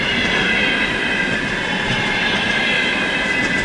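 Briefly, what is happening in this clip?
Loaded container flat wagons of a freight train rolling past at about 44 km/h: a steady rumble of wheels on rail with a high, squealing ringing from the wheels that wavers slowly in pitch, and faint clicks.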